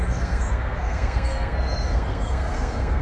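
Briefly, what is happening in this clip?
Small birds chirping in short, quick calls several times over a steady low rumble of background noise.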